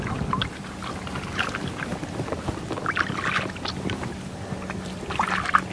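Hands splashing and scooping in shallow river water at the bank, in three light bouts of splashing.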